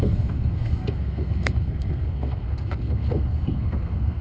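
Low wind rumble on the microphone of a kayak drifting on open water, with faint scattered ticks and knocks.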